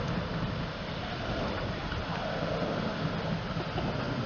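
Steady rushing of fast-flowing floodwater across a road, with wind buffeting the microphone.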